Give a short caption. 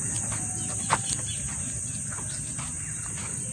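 Steady, high-pitched drone of insects in the palms, with faint footsteps on a dirt road and a few light ticks over it.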